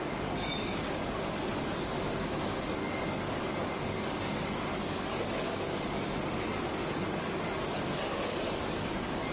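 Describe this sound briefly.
Steady factory-hall machinery noise: a loud, even rumble and hiss with a faint steady hum, and a few short brighter hissing flares now and then.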